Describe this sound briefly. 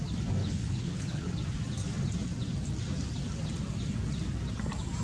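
Outdoor background.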